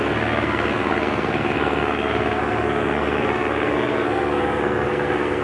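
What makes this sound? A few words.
drone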